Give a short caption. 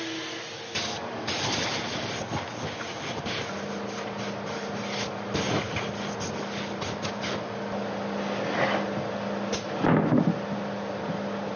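An angle grinder with a sanding disc sanding a wooden slab: a rough scraping hiss with scattered clicks.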